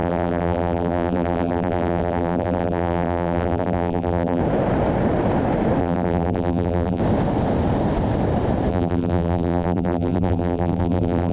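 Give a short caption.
Steady, loud rush of wind on the microphone of a camera mounted on a moving vehicle, mixed with road noise from driving at speed on asphalt.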